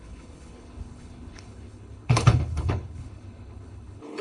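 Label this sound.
knife chopping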